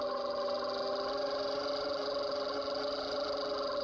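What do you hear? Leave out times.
Trolling boat's engine heard underwater.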